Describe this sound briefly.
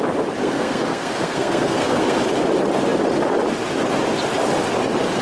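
Wind buffeting the microphone of a moving motorbike, a steady rushing noise.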